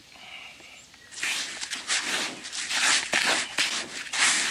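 Water poured into a bucket of dry groundbait, splashing in loud, irregular gushes that start about one and a half seconds in.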